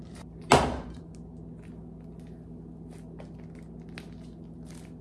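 One sharp knock about half a second in, then faint soft clicks and squelches as homemade slime of glue, contact solution and shaving cream is stirred in a plastic bowl and kneaded by hand, over a steady low hum.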